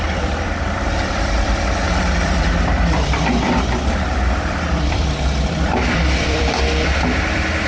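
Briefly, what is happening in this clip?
Sumitomo FA S265 hydraulic excavator's diesel engine running steadily under load while the boom, arm and bucket are worked, its hydraulic tone shifting in pitch as the controls move. Sharp metal clanks come a few times.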